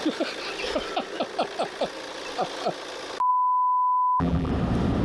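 A single steady test-tone beep, about a second long, from a 'no signal' test-card transition, preceded by short clipped bursts of a man's voice. Right after the beep, the low steady hum of a car's engine and road noise inside the cabin comes in.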